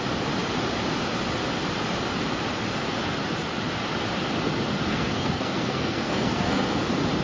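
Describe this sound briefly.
Ocean surf breaking and washing up a sandy beach: a steady, loud rushing wash of noise.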